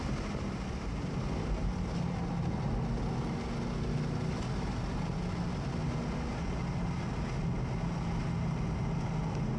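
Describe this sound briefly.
A 2015 Camaro 1LE's 6.2-litre V8 heard from inside the cabin at track speed, over steady wind and tyre noise.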